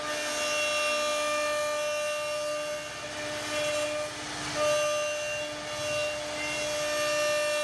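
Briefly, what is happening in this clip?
CNC router spindle running with a steady whine while the bit cuts wood, with a rasping cutting noise underneath. The whine drops out briefly a couple of times.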